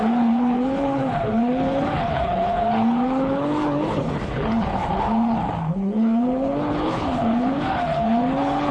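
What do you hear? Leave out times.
Swapped-in Toyota 1JZ VVTi 2.5-litre inline-six in a Nissan 240SX S13, heard from inside the cabin while drifting.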